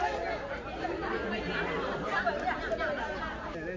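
Many people chattering at once, overlapping voices with no single speaker standing out.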